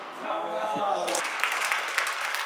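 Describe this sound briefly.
Spectators at an indoor tennis match applauding and cheering.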